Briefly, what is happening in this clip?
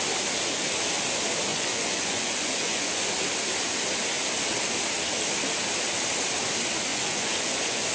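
Stream water rushing steadily, with no break and no distinct splashes.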